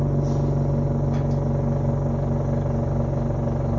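Steady droning hum with a low rumble from a medical oxygen concentrator's compressor, running to supply oxygen to a MAPP gas welding torch flame.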